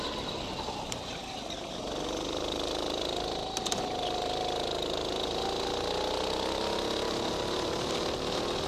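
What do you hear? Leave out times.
Go-kart engine heard from onboard, its pitch climbing steadily as the kart accelerates.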